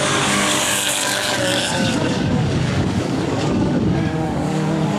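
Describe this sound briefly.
Autocross race cars' engines revving hard on a dirt circuit, the pitch climbing and dropping again and again with gear changes and corners, sometimes two engines overlapping.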